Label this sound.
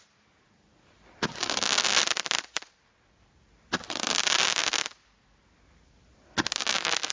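firework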